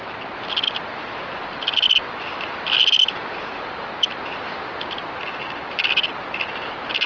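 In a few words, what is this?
animal calls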